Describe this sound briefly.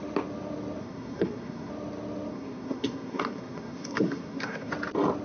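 Irregular sharp clicks and taps of plastic seasoning containers being handled and tipped over a stainless steel mixing bowl, about a dozen in all, over a steady background hum.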